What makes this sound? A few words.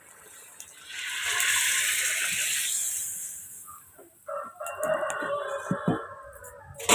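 rooster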